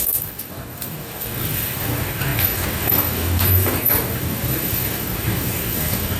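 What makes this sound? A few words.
clicks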